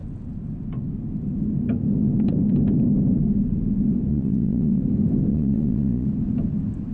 Sound study of remaining building of "Blagodat" manor owned by parents of Russian-German-Swiss Expressionist painter Marianne von Werefkin (Mariánna Vladímirovna Verëvkina). This manor is the place where she began to paint in her young age.
Recorded with different techniques: omni, contact, geophone.